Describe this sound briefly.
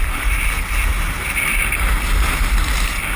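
Wind buffeting the microphone during a downhill run, with a steady hiss and scrape of edges sliding over groomed, packed snow that swells and fades with the turns.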